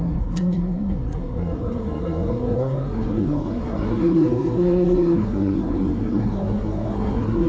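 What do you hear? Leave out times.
Car engine heard from inside the cabin at speed.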